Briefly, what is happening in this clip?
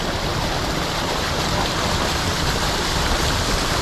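Water jets from a row of pipes along the pond wall pouring into the pond and churning the surface, a steady rush of splashing water.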